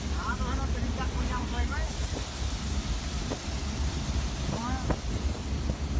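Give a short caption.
Van engine and road noise heard from inside the cab while driving through rain on a wet road: a steady low rumble under a constant hiss from tyres and rain.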